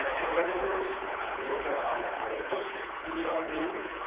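A man's voice speaking, with the thin sound of old band-limited broadcast audio.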